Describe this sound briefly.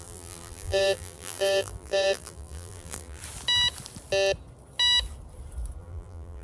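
Tacklife metal detector beeping as its search coil sweeps over the ground: a string of short, irregularly spaced beeps at a few different pitches, some low and some higher, signalling buried metal targets.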